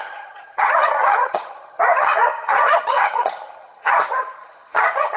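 Karelo-Finnish laikas (Finnish spitz) barking in about five quick runs of high barks with short pauses between them. This is the bay the hunting laikas give up at a tree that holds a marten.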